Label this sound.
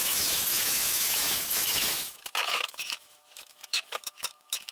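power drill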